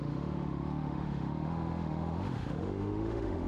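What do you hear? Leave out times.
Dirt bike engines revving up and down at low speed, the pitch rising and falling with each blip of the throttle.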